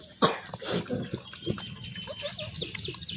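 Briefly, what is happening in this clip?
Goat sounds while a newborn kid is held to its mother's teat to suckle.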